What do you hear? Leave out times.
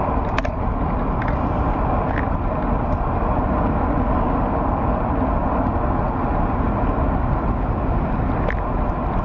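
Steady rush of wind and road noise on a handlebar-mounted action camera during a fast bicycle descent.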